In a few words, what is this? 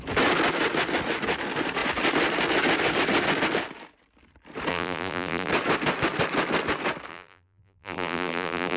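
jug of rocks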